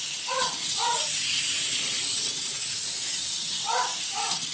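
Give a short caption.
Steady steam-like hissing.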